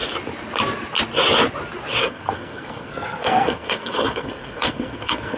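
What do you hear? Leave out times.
Close-miked eating sounds: a person biting into and chewing a piece of curried chicken and rice eaten by hand, with wet mouth smacks and clicks at irregular intervals.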